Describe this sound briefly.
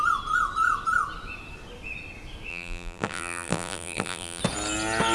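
Rural ambience of birds chirping and trilling.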